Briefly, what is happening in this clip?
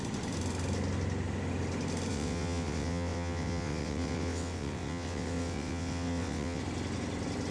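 Engine of a Go-Ahead London single-deck bus (WS116), heard from the passenger cabin, running with a steady hum under rattles of the bus body.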